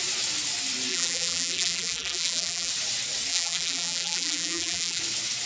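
A steady hiss with faint, indistinct voices underneath.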